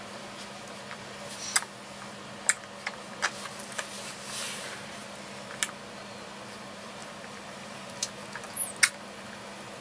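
Three-week-old European wolf pup sucking milk from a baby bottle's teat: about eight irregular clicks and smacks from its mouth, the loudest near the end, over a steady low hum.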